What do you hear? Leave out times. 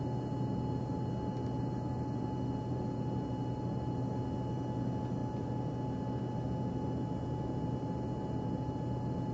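Steady cabin noise inside an Embraer ERJ-145 in its climb, from its two rear-mounted Rolls-Royce AE3007 turbofans: an even hum with a thin steady whine above it.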